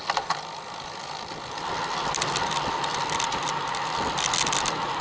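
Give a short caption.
Road bicycle rolling at speed: steady tyre and road noise with frequent sharp rattles and clicks from the bike.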